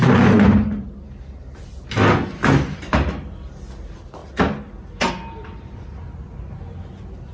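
Wooden dining chair being dragged across the floor: one long scrape of about a second and a half at the start, then five short knocks as chairs and the mop bump and are set down.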